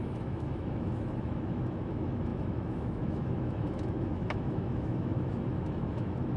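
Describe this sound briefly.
Steady road and engine noise heard inside a car's cabin while it cruises at highway speed, a low even drone with a few faint clicks.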